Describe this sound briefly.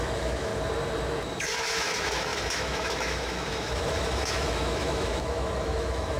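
Steady low roar with a constant hum, typical of a glassblowing hot shop's furnaces and fans.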